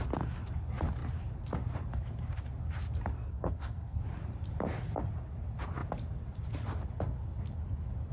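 Scattered footsteps in snow: short, separate steps at irregular intervals, over a low steady rumble.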